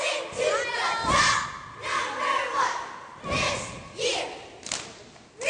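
A squad of girls shouting a cheer in unison in a rhythmic chant, with two thumps between the shouts.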